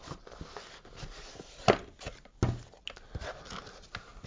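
Handling of cardboard packaging: a headset pouch in a plastic bag is pulled out of a cardboard box, with light rustling and a few sharp knocks and taps, the loudest about two seconds in.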